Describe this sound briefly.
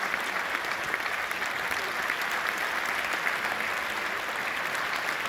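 Large theatre audience applauding steadily: dense, continuous hand-clapping.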